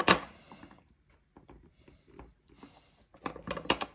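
Aluminium frame extrusions and metal linear rails being shifted and knocked into rough alignment by hand on a hard countertop: a sharp knock about a quarter second in, a few small clicks, then a quick run of metal clicks and taps near the end.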